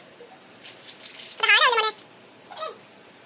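A high-pitched, wavering vocal call, about half a second long, bending up and then down about one and a half seconds in, with shorter, fainter calls near the end.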